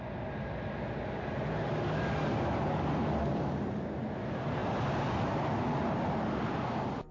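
Oversize-load escort SUV passing close by at highway speed: a loud rush of tyre and engine noise that builds over the first couple of seconds and cuts off suddenly near the end.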